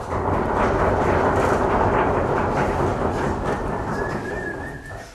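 Audience applauding, starting suddenly and dying away over about five seconds.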